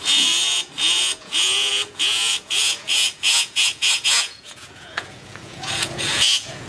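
Fine P320 sandpaper on a sanding block rasping against a metal air-horn part in quick back-and-forth strokes, about two to three a second. The strokes pause for a moment about four seconds in, then a few more follow near the end.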